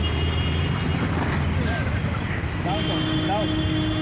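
Outdoor ambience: distant voices and short rising-and-falling calls over a steady low hum, with a thin steady tone near the end.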